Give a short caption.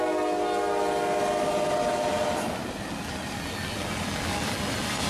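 Lead CSX SD70MAC locomotive's air horn sounding several tones at once in one long blast.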